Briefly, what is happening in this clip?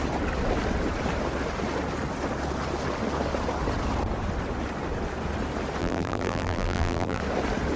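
A steady, even rush of moving water.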